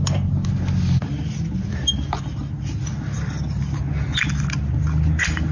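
About five short metallic clicks as a 4 mm Allen wrench turns out a pad-retaining pin on a motorcycle front brake caliper, the loudest near the end, over a low steady hum.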